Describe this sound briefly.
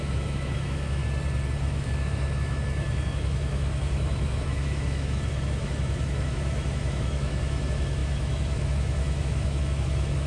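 Helicopter in flight, its engine and rotor making a loud, steady drone with a deep hum, as heard inside the cabin.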